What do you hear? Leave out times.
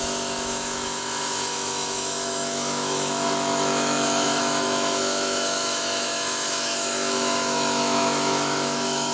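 Electric stone saw running steadily as it cuts open a found stone.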